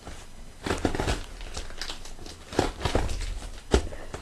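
Knife slitting the packing tape on a cardboard box: tape tearing and cardboard scraping and crinkling, with a few sharp clicks.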